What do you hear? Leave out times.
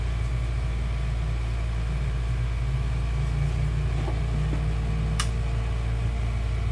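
Steady low mechanical hum.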